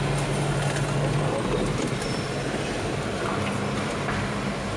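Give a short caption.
Car running, heard from inside the cabin: a steady engine hum over road and tyre noise.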